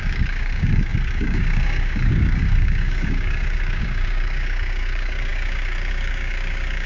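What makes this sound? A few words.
vehicle engine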